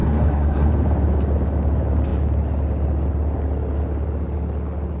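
A low, steady rumble that slowly fades out.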